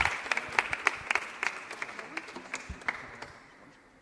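A small group of people applauding, the individual claps thinning out and dying away about three and a half seconds in.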